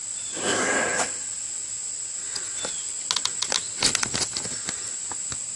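Steady high insect buzz from the surrounding woods, with a quick run of sharp clicks and knocks about halfway through.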